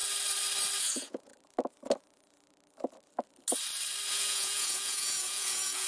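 Angle grinder grinding an alloy inlet manifold to clean up the ported inlets. It runs in two spells: the first stops about a second in, and the second starts about three and a half seconds in. In between come a few short knocks as the part is handled.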